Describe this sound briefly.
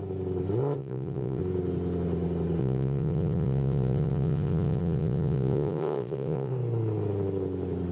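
2008 BMW E93 M3's 4.0-litre V8 through an Active Autowerke Signature axle-back exhaust, on a cold start. It runs at a raised idle that slowly settles lower and is blipped with short throttle revs.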